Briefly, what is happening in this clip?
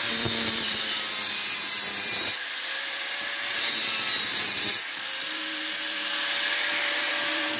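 Handheld angle grinder running with a steady whine, its disc grinding a small metal part. The grinding hiss swells and eases several times as the disc is pressed on and eased off.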